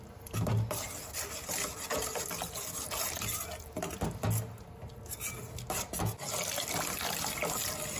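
Water poured in a thin stream into frying masala in a pan, splashing and gurgling as a steel spoon stirs it into a gravy, with two louder knocks of the spoon about a second and four and a half seconds in.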